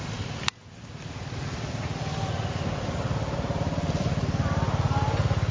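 Low, steady motor rumble with a fine regular pulse, cut by a sharp click about half a second in, then growing louder over the following seconds.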